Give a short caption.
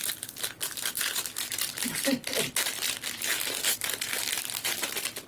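Foil trading-card pack wrappers, 2023 Panini Prizm WNBA hobby packs, being torn open and crinkled.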